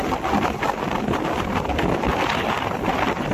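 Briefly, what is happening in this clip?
Steady wind buffeting the microphone over the rumble of a moving vehicle on a rough road.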